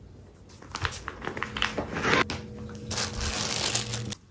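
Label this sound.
plastic bag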